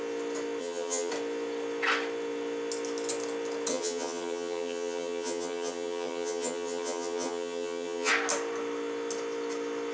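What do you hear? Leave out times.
Steady hum with scattered light clicks and ticks of small screws and metal plates being handled and fitted while a slack adjuster repair kit's four screws are installed.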